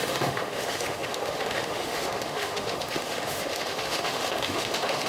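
Chicken and onions in a Polaris multicooker bowl on its frying mode, sizzling and bubbling gently in their own juices with a steady hiss. A few soft taps as diced sweet pepper drops in near the start.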